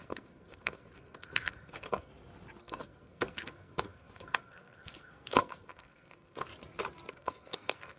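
Hands squeezing and kneading wet, fibrous palmyra palm fruit seeds in a steel bowl with a little water: irregular wet squelches and sharp clicks, the loudest about five seconds in.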